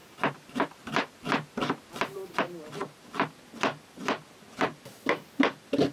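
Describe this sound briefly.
Kitchen knife chopping small red onions with green tops on a plastic cutting board.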